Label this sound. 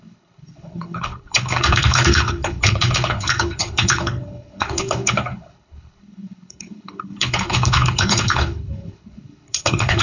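keyboard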